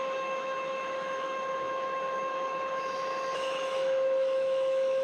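Metal lathe running while turning a tin bronze workpiece: a steady high-pitched whine over a hiss, growing a little louder about three and a half seconds in.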